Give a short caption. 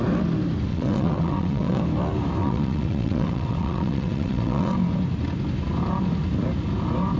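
Kawasaki Ninja 400's parallel-twin engine and the surrounding race motorcycles idling on a starting grid, with throttle blips revving up and falling back now and then.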